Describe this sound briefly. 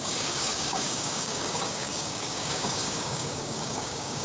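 Marinated meat sizzling on the grate of a charcoal kettle grill.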